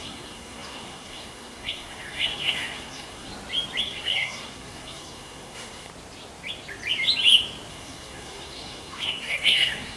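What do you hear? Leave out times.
Red-whiskered bulbul singing.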